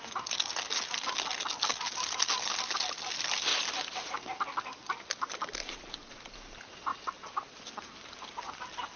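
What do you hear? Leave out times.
Chickens clucking faintly.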